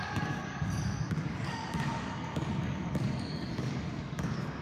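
Basketball game play: the ball bouncing on the wooden court amid a run of knocks and footfalls, with players' shoes squeaking on the floor in short high squeals.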